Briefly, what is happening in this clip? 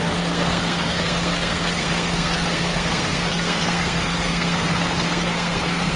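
Water splashing from a small pond fountain.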